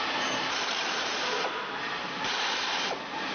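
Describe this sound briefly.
Steady hissing, rushing noise of an aircraft assembly shop, rising and falling slightly, with no distinct knocks or tool strikes.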